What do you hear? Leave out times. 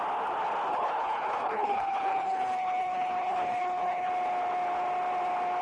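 Spanish-language football commentator's goal call.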